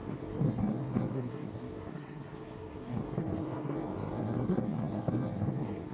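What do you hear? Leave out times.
Thunder rumbling in rolls over steady rain.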